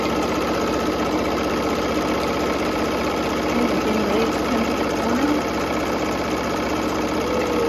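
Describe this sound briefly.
Electric sewing machine running steadily as it stitches a seam through fabric and liner, getting gradually louder.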